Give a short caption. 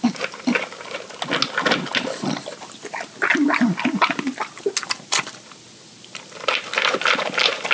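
English bulldog crunching and chewing dry kibble from its bowl, in bouts of rapid crackly crunches broken by brief pauses.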